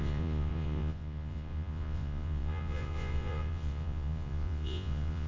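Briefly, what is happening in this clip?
Steady street-traffic rumble.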